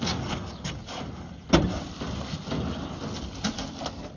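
A large plastic-wrapped bundle being shifted about on the bed of a pickup truck: rustling and scattered knocks, with one sharp, loud thump a little under two seconds in.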